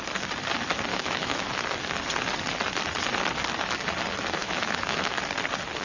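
Water running and splashing in a shallow, narrow canal around a net being handled: a steady, dense crackling patter.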